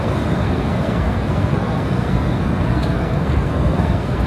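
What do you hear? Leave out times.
Steady city street traffic noise: a constant low rumble of vehicles with no single event standing out.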